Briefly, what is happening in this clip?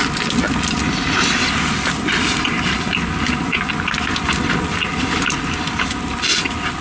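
Crunching bites and chewing of a crisp toasted baguette slice, heard as a scatter of short crackly crunches.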